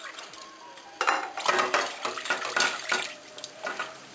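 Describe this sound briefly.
A whisk rattling and scraping quickly against the sides and bottom of a stainless steel pot, beating fish stock into a butter-and-flour roux for a béchamel.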